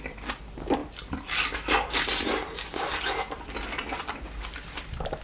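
Close-miked chewing of a fresh strawberry with whipped cream: a continuous run of irregular mouth and chewing noises.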